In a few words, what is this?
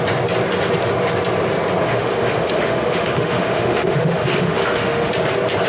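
dog claws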